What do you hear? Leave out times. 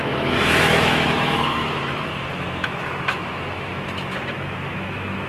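Road traffic.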